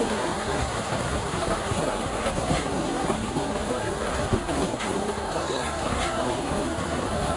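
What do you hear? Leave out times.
Passenger train running along the track, heard from an open window: a steady rumble of steel wheels on the rails over a low, even hum, with a couple of faint clicks from the rail joints.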